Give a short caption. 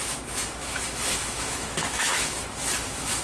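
Clear plastic bag rustling and crinkling as it is handled and pulled open.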